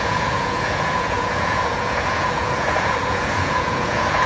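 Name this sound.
train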